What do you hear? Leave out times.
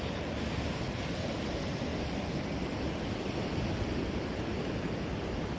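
Ocean surf washing onto a sandy beach, a steady rush of small breaking waves.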